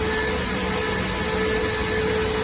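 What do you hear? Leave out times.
Corrugated cardboard production line running: a steady machine whir and hum with a few constant tones, unchanging throughout.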